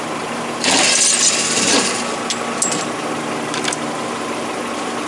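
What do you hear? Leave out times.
Plastic inner fender liner being flexed and pulled out of a pickup's front wheel well.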